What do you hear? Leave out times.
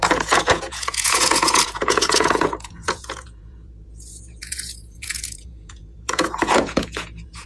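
Crackly, scratchy crunching from handling a plastic toy makeup case and crumbled makeup flakes scattered onto slime. It comes in several bursts.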